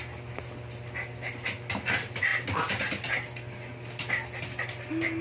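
Small dogs play-fighting: scuffling and many short ticks of paws on a wooden floor, with brief whimpers and panting.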